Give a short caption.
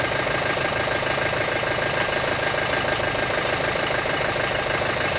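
John Deere 110 TLB backhoe loader's diesel engine idling steadily.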